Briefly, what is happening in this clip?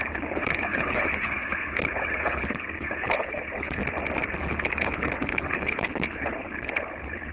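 Mountain bike rattling and clattering over a rough dirt singletrack, heard from a camera mounted on the handlebars: a steady run of knocks and rattles from the bike with a low rumble beneath.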